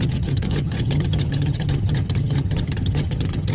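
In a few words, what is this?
race truck engine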